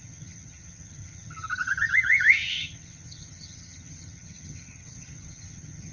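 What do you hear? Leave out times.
Rufous-capped babbler singing.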